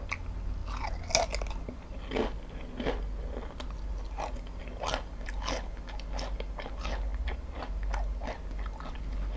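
Close-miked crunching and chewing of a mouthful of potato chips: many quick, sharp crunches in an uneven run, the loudest about a second in.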